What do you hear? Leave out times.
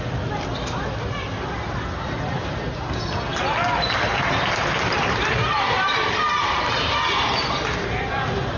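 Gym sounds of a basketball game in play: crowd voices in the bleachers with a basketball bouncing on the hardwood floor.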